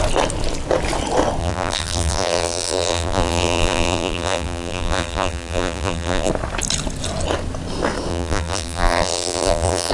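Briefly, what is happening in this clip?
Close-up eating sounds: chewing and biting into buffalo meat curry and rice, with irregular crunchy clicks and wet squelches as rice is mixed by hand on a steel plate.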